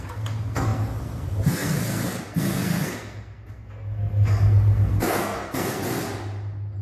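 Pneumatic wheel guns on a race car rattling in several short bursts, with a hiss of air, over a steady low hum: wheel nuts being run off and on in a tyre change.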